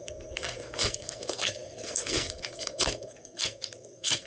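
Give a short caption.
Glossy slime being stretched, poked and folded by hand: rapid irregular sharp pops and crackles, with a wet tearing sound, coming in clusters with short lulls between.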